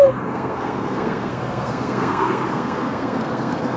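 Steady outdoor background noise, a low hum under an even hiss, after a brief vocal exclamation at the very start.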